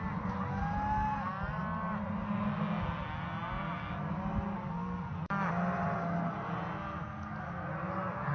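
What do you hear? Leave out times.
A herd of cattle bawling continuously, many calls overlapping one another.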